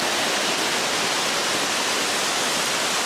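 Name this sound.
river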